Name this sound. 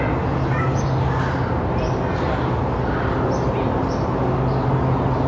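animal call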